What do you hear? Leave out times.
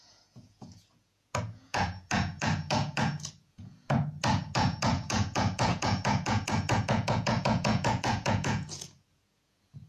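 A wood chisel being driven into a softwood upright with quick light blows, chopping out a small notch. The blows come in four runs of rapid knocks separated by short pauses.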